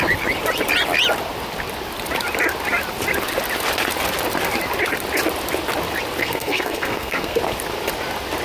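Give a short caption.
A mixed flock of mallard ducks and mute swan cygnets calling in short bursts of quacking and chatter, recurring several times.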